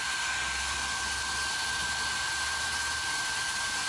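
Electric blower running steadily: a constant rush of air with a steady high whine.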